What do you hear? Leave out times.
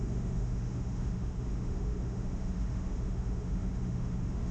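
Semi-truck's diesel engine running steadily at a constant speed, with road noise.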